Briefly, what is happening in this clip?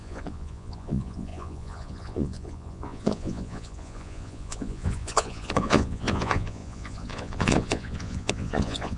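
Scattered knocks and clicks of a fishing rod, reel and rig being handled aboard a plastic pedal kayak, over a steady low rumble of water and wind against the hull.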